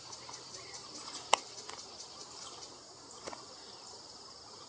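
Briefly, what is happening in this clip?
Steady chorus of forest insects: a high, evenly pulsing buzz.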